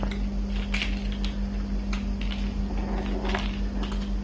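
A kitten playing with a small toy on a tile floor, making scattered light clicks and taps at irregular intervals, over a steady low hum.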